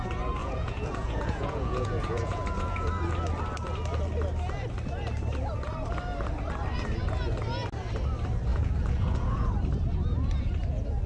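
Several people talking at once nearby, overlapping voices with no clear words, over a steady low rumble.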